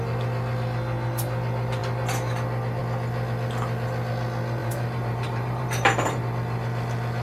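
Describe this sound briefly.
A steady low hum.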